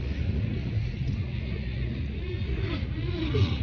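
Beach ambience: a steady low rumble of wind and surf on the phone microphone, with muffled voices talking from about halfway through.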